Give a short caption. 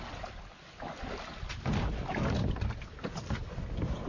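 Rope being worked around a wooden paddle shaft on a canoe's gunwale: rope rubbing and scattered knocks of the paddle and rope against the hull, over wind rumbling on the microphone.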